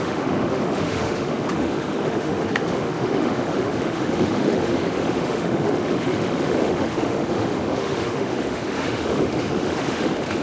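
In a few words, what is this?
wind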